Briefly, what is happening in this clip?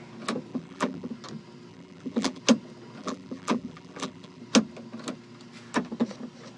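Irregular clicks and light knocks from hands working a car door's handle linkage rod and plastic door parts, over a steady low hum.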